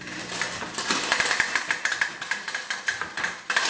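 Cooked blue crabs being dumped out of a tipped metal can cooker pot onto a cardboard-covered table: a rapid, continuous rattle and clatter of crab shells against the pot and the cardboard, dying away near the end.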